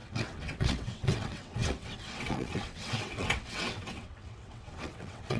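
Thin deco mesh being pulled, pressed flat and worked into a wreath by hand: irregular scratchy rustling and rubbing in short strokes, with a few sharper scrapes.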